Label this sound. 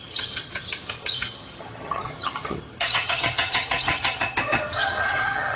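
rooster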